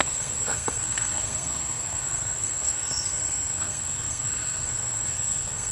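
Outdoor ambience: a steady high-pitched insect trill over a low rumble, with a couple of faint clicks about half a second in.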